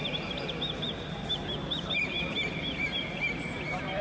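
Small birds chirping rapidly, a run of short arched high notes several times a second, over a steady low hum.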